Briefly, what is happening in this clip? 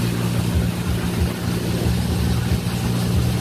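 Boat engine running steadily, a low droning hum over the rush of water and wind.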